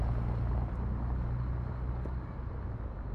Krakowskie Przedmieście, Warsaw, Poland - Evening traffic an church bells ringing
Sound Devices MixPre6, AT BP 4025 stereo mic and a pair od DPA 4060.